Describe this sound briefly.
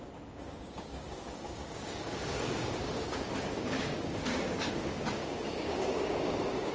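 Freight train of oil tank wagons behind an EF210 electric locomotive rolling over a steel truss railway bridge: a loud rumble of wheels on the bridge with repeated clacks as the wheels cross rail joints, building up as the wagons pass close.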